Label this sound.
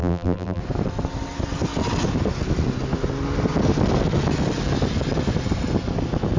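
motorcycle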